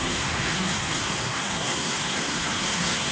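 Heavy-duty CNC metal spinning (flanging) machine running: a steady mechanical noise with an even hiss and a low hum that comes and goes.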